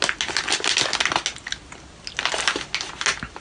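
Jelly Belly jellybean bag crinkling in irregular crackles as a hand rummages through it for beans, with one louder crackle near the end.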